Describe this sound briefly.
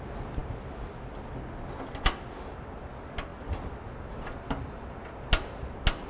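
Scattered light metallic clicks and taps of a hand nut driver turning out the small screws that hold a furnace igniter's mounting bracket, along with the sheet-metal parts being handled.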